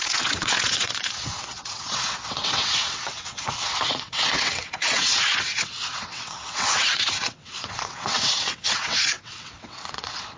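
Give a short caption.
Sheets of thin printed craft paper handled by hand, rustling and sliding against each other and the table in irregular bursts with brief pauses between them.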